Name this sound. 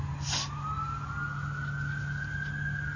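siren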